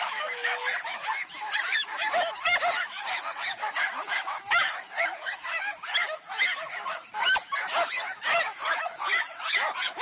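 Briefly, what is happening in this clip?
Many kennel dogs, Jack Russell terriers among them, barking and yapping all at once: a loud, unbroken chorus of overlapping high-pitched barks.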